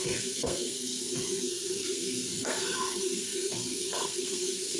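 Rice vermicelli with carrot frying in a pan, a faint steady sizzle over a low steady hum, with a few light knocks and scrapes of a wooden spatula and a spoon against the pan and jar.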